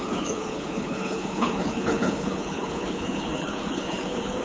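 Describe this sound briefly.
Keio 7000 series electric train with field-chopper control running, heard inside the car through a low-quality phone recording.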